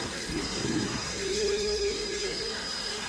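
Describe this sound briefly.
EGO battery-powered backpack leaf blower running at full power on turbo: a steady rush of air with a constant fan whine.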